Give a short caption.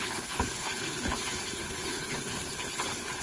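Chicken frying in a deep pot of hot peanut oil: a steady sizzle with a few faint crackles scattered through it.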